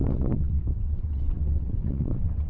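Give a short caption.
Wind rumbling on the microphone of a kayak out on choppy open water, with water slapping against the plastic hull now and then.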